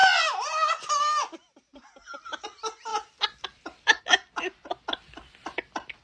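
A high, wavering cry for about a second and a half, followed by a man laughing hard in quick, repeated bursts.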